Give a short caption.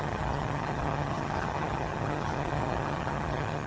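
A steady low mechanical drone under even outdoor background noise, without change.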